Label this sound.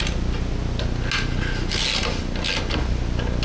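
ratchet wrench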